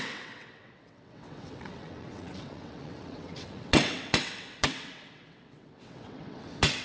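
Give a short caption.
Hammer striking a chisel to crack open the skull cap along the cut outline: sharp strikes in bursts of a few at a time.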